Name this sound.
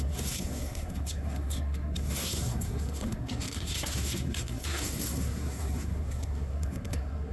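book page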